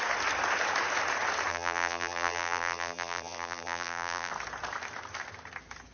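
A small audience applauding, dying away into a few scattered claps near the end.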